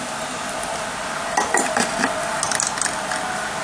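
Series of small sharp clicks and taps, one cluster about one and a half seconds in and a few more near three seconds, from hands handling the fly-tying vise and hook while deer hair is worked onto the shank.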